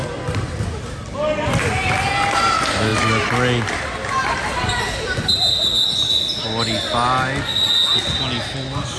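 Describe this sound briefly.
Basketball being dribbled on a gym floor during a game, with voices of players and spectators around it.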